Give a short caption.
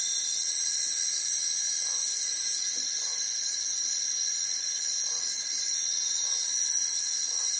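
Steady insect chorus of crickets trilling without a break.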